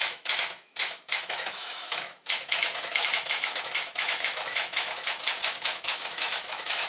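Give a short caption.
Sears Tower Commander manual portable typewriter, built by Smith-Corona on its Sterling 5AX mechanism, being typed on quickly: a fast, continuous run of typebar strikes with a few short pauses.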